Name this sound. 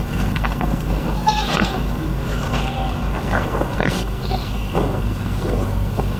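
pig, goat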